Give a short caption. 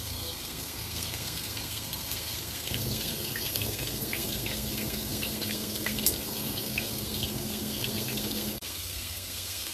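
Flat bread frying in oil in a wide pan over a wood fire.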